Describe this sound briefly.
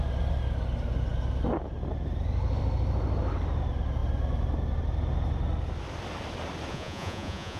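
Harley-Davidson LiveWire electric motorcycle's motor whining as it rides slowly, its pitch wandering and rising, over a low rumble.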